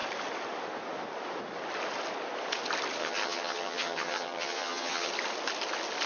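Shallow surf washing on the beach, with a run of quick splashes from about two and a half seconds in as a hooked mullet thrashes and skips across the surface of the shallows.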